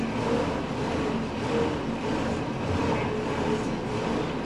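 Wattbike's air-resistance fan flywheel being pedalled hard: a steady rushing whir with a faint hum running under it.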